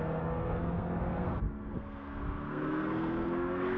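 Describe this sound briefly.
2021 C8 Corvette's 6.2-litre V8 through a 2M Fabrication cat-back exhaust, revving up in several pulls, each rise in pitch ending in a drop at an upshift, with stretches of steady cruising between them.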